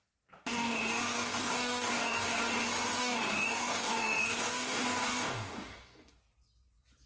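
Electric countertop blender switched on about half a second in, running steadily for about five seconds as it purées fresh shrimp heads in oil into a thick paste, then switched off, its motor winding down with a falling pitch.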